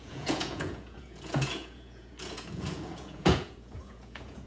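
Kitchen clatter: a handful of separate knocks and clinks, the sharpest about three and a half seconds in, as chopped chocolate is tipped from a plastic cutting board into a stainless steel mixing bowl.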